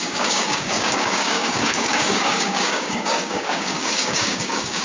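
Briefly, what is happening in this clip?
Two dogs play-wrestling: a scuffle of many short, irregular clicks and scrapes from their paws and bodies, with dog noises mixed in.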